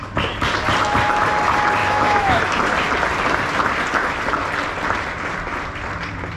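Audience applauding, starting abruptly and fading toward the end. One long high call rises above it about a second in, held for about a second and a half before dropping off.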